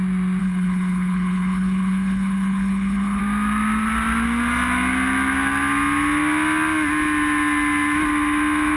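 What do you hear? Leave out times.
Sport motorcycle's inline-four engine heard from on board at high revs on a race track.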